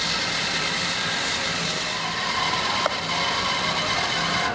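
Bandsaw cutting through a thick iroko board: a steady sawing hiss, with one short click about three seconds in.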